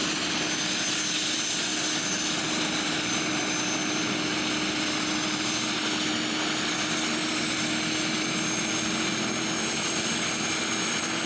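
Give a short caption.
1994 Eurocopter BK-117 twin-turbine helicopter running on the ground with its rotors turning: a steady turbine whine with several high tones over a constant lower hum.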